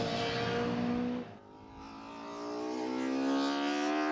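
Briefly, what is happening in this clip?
BMW M3 E30 ex-DTM race car's four-cylinder engine accelerating hard on track. Its pitch climbs and drops back at each upshift, several times over.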